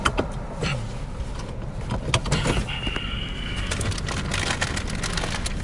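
Cabin sound of a running Hyundai Accent: steady low engine and road rumble, with many sharp clicks and rustles from a phone being handled close to the microphone, and a brief thin whine about three seconds in.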